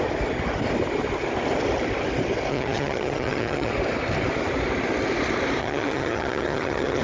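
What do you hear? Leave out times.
Steady noise of inline skate wheels rolling on asphalt, mixed with wind on the phone's microphone and road traffic passing alongside.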